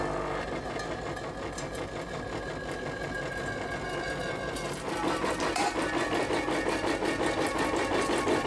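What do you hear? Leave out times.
DeLonghi Dedica EC685's vibratory pump buzzing with a fast, even pulsing as it pushes descaling rinse water out through the steam wand into a stainless steel jug.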